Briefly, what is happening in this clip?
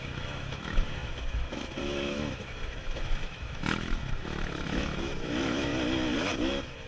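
Dirt bike engine heard close up from the rider's helmet, revving up and down as the throttle is worked over a rough trail, with knocks and rattles from the bumps.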